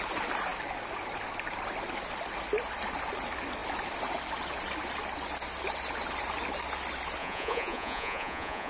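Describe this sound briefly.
Shallow river running fast over a riffle: a steady rushing and trickling of water.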